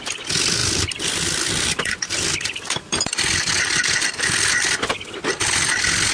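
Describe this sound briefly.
Hand file scraping in irregular strokes across a metal part held in a vise.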